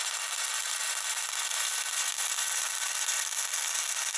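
MIG welding arc of a Hitbox SYN-MIG200PRO inverter welder running gasless flux-cored wire, crackling steadily.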